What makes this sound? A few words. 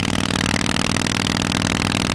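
motorcycle exhaust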